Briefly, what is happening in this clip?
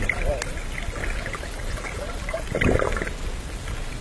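Muffled sea water heard through a camera held underwater: a faint, low wash with a few soft gurgles.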